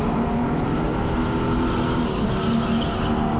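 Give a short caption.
Electric go-kart's motor whine rising and falling with speed.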